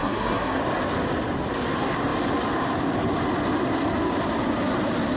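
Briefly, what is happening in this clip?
Four Engine Alliance GP7200 turbofans of an Airbus A380-861 at takeoff thrust as the airliner climbs out and passes close by.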